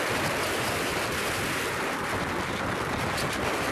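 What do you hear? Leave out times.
Strong wind buffeting the microphone.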